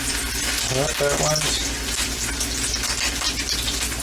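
Egg rolls sizzling in hot oil in a frying pan, a dense frying hiss with frequent crackles and pops. The sizzle picks up at the start as a second roll goes into the oil.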